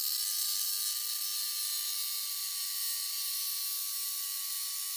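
Kobalt cordless angle grinder running at full speed, its wheel grinding into a steel combination wrench: a steady high whine that sags slightly in pitch under load, over a harsh hiss of grinding.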